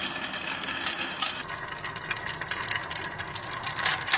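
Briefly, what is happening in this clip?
Glass marbles pouring out of a toy dump truck's tipped bed and clattering down a wavy wooden marble-run slope.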